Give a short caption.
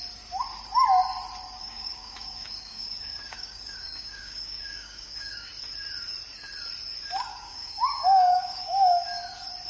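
Tropical forest ambience: a bird gives low whistled hooting calls of paired, slurred notes in a few bouts, and another bird puts in a run of about eight short falling notes between them. A steady high insect drone runs underneath.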